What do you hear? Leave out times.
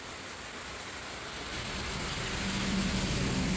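Heavy rain pouring down while a tractor-trailer truck approaches and passes along the flooded road.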